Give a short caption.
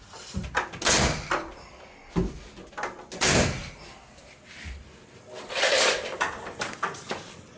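A series of loud, sharp knocks on the timber floor framing.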